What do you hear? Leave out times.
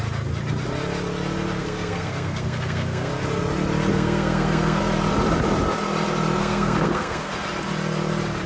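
Side-by-side UTV engine running while driving on a dirt trail, its pitch rising and falling as the throttle is opened and eased off, with a few brief drops in level.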